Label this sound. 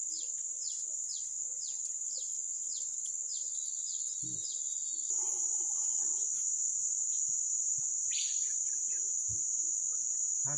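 insects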